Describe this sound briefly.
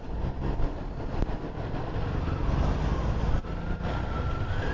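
Kawasaki Z400 parallel-twin being ridden under heavy wind buffeting on the helmet microphone.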